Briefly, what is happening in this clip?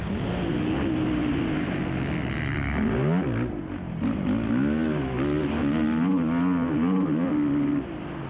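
Yamaha YFZ450R quad's single-cylinder four-stroke engine revving hard and easing off over and over under racing throttle.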